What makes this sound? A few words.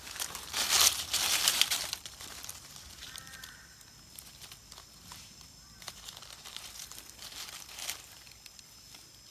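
dry leaves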